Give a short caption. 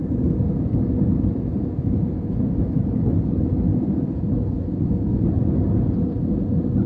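Jet airliner cabin noise at a window seat during descent: a loud, steady low rumble of engines and airflow with a faint constant hum.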